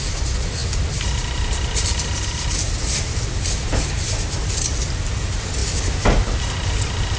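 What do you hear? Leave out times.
Cut wooden helix pieces rubbing and scraping against each other as they are handled and twisted apart, in several scratchy stretches with a few short squeaks, over a faint steady low hum.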